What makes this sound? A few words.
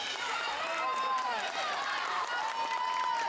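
crowd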